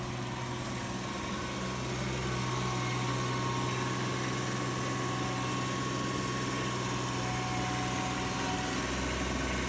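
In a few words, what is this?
skid steer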